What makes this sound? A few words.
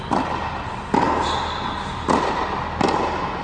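tennis ball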